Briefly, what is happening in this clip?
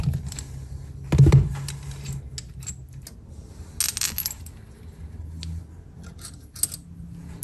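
Light metallic clinks and taps of steel washers, a socket and a bolt being handled and fitted on a homemade bolt-and-socket puller.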